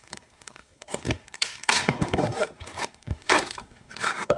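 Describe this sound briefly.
Dry sticks and twigs snapping and crunching in irregular bursts as firewood is handled and broken, with faint small clicks before them.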